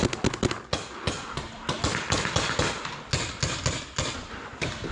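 Paintball markers firing in quick, irregular volleys of sharp pops, several a second. The loudest shots come in the first second, and further bursts follow after about two seconds.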